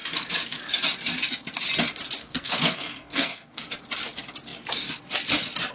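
A hand rummaging through a tray heaped with steel-wire pegboard hooks: a continuous clatter of wire hooks clinking and jangling against each other, which stops near the end.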